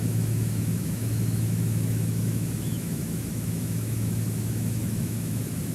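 Steady low drone with a constant hiss, and one faint short chirp about two and a half seconds in.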